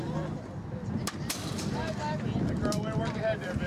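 A pitched softball smacking into the catcher's leather mitt, a sharp snap a little over a second in. Voices of players and spectators call out around it.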